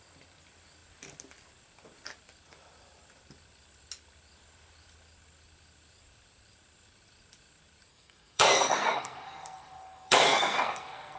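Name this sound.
pistol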